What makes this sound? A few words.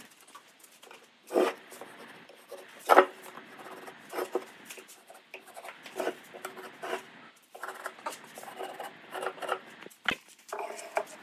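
wood scraping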